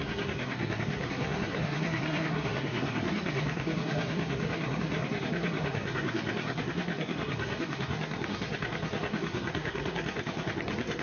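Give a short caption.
John Deere two-cylinder tractor engine running under load as it pulls a weight-transfer sled, with a steady, rhythmic exhaust beat.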